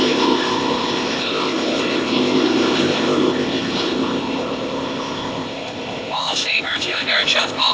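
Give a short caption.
Pack of asphalt late model race cars' V8 engines running at racing speed around a short oval, the sound swelling and fading as the field laps past.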